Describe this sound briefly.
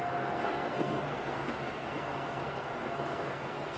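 Kintetsu 8810 series electric train running between stations, heard from inside the car: a steady rumble of wheels on the rails with a faint steady hum.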